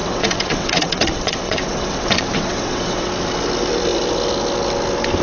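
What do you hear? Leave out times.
Pool filter pump motor humming steadily.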